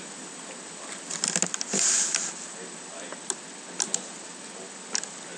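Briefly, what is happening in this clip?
A cat swatting at a hand on a quilted bed.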